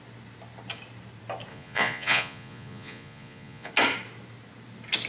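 A few faint metallic clicks, the clearest about two and four seconds in, as a CPU is seated in the motherboard socket and its metal load plate and retention lever are handled.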